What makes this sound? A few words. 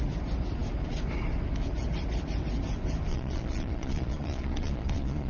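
colored pencil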